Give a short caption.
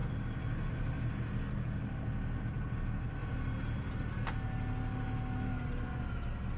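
Massey Ferguson 7718S tractor's six-cylinder diesel engine running as it drives, heard from inside the cab, its pitch rising and falling slightly, with scattered clicks and rattles.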